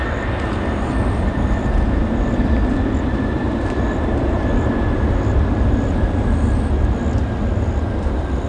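Distant jet airliner engines running as the plane rolls away down the runway: a steady low rumble under a thin high whine that slowly drops in pitch. A short click near the end.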